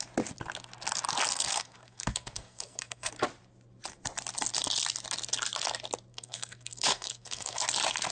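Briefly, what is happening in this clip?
Hockey card packaging being torn open and handled: the box opened and a foil card pack wrapper crinkled in the hands, as sharp rips and crackling.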